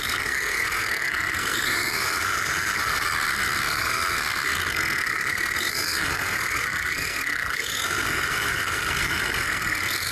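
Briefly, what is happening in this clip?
Losi 1/24-scale brushless RC car driving hard over rough pavement, heard through a camera riding on the car: a loud, dense rush of motor whine, gear and tyre noise whose pitch rises and falls with the throttle.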